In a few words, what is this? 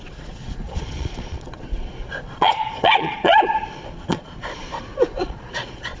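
dog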